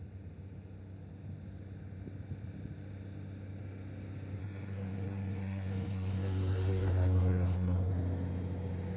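Jet engines of a LATAM Airbus A320-family airliner rolling along the runway: a steady low rumble and hum that grows louder for about seven seconds as the jet nears and passes, then eases slightly.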